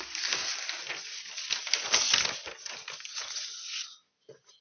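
Paper rustling and crinkling as notebook pages are handled and flipped over, stopping about four seconds in, followed by a few faint ticks.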